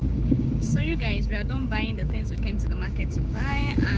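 Steady low rumble of a car running, heard from inside the cabin, cutting in suddenly just after the start.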